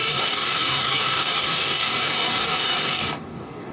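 Ryobi cordless drill spinning a countersink bit into a wooden plank, running steadily with a motor whine for about three seconds, then stopping.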